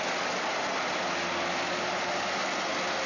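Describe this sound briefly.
Kubota DC108X rice combine harvester with its Kubota 3800 diesel engine running under load while cutting and threshing ripe rice, a steady, dense mechanical noise with no let-up.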